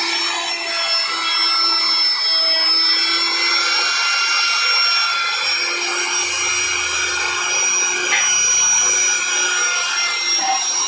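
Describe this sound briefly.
Handheld ENDICO electric router running continuously with a high steady whine as its small bit carves a relief pattern into a wooden door panel. The pitch sags slightly now and then as the cut loads the motor.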